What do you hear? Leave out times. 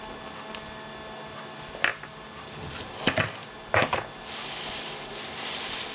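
Thin plastic bags crinkling and rustling in irregular bursts as they are gathered and twisted closed by hand.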